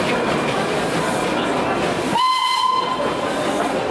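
Darjeeling Himalayan Railway steam locomotive hissing steadily as it pulls out. Just past halfway it gives one short whistle blast, a steady single note lasting under a second.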